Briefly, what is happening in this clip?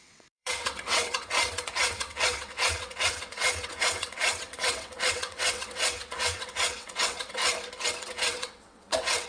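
Small hand-held electric beater whisking curd in a steel bowl.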